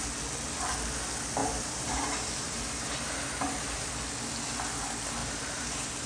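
Chicken liver fry sizzling in a stainless steel pan while a wooden spatula stirs it, with several short scrapes of the spatula against the pan.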